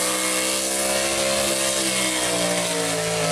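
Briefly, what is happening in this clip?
Big-block gas V8 of a 4x4 pulling truck on open headers, running flat out under full load as it drags a weight-transfer sled. The pitch holds high.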